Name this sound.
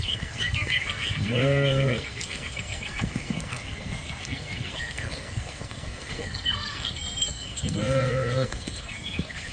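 sheep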